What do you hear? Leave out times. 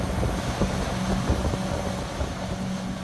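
Motorboat engine running steadily at speed while towing, over rushing wind and water from the wake.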